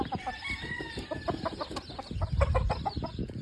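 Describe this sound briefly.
Many gamefowl roosters crowing, one after another and sometimes several at once, with barely a break between crows.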